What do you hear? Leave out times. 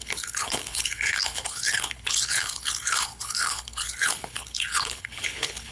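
Chewing and crunching Nerds Rope candy: the small hard Nerds pieces coating a gummy jelly rope crack between the teeth in a dense, irregular run of crunches.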